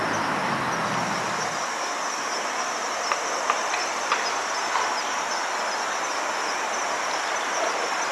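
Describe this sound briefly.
Steady high-pitched insect chorus with a few faint clicks.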